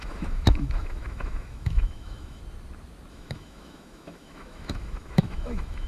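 Sharp slaps of hands striking a Mikasa beach volleyball during a rally, about six contacts, loudest about a second in and again near the end, over a steady low rumble of wind on the head-mounted camera's microphone.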